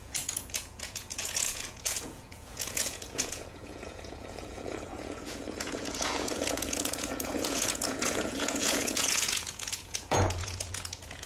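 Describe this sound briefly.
Plastic ice-cream-bar wrappers crinkling as melted ice cream is squeezed out, mixed with slurping as melted ice cream is drunk from a glass bowl.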